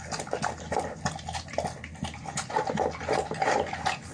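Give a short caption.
Dog eating soft rice and chickpeas from a bowl: a steady, irregular run of wet smacking, chewing and licking sounds, with small clicks of the mouth and muzzle against the bowl.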